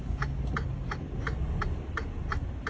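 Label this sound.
truck engine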